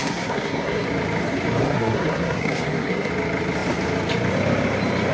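Linde counterbalance forklift engine running steadily at idle, a low even hum, with a few faint clicks.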